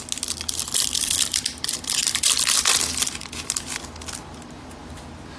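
Foil wrapper of an O-Pee-Chee Platinum hockey card pack being torn open and crinkled by hand: a rapid crackling that is loudest about two and a half seconds in, then dies down.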